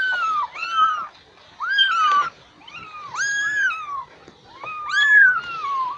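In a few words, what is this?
kitten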